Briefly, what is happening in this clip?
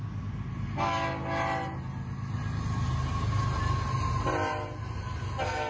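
Diesel freight locomotive air horns sounding three blasts.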